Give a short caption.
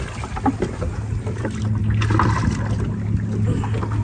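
Seawater poured from a plastic bucket into a boat's fish cooler.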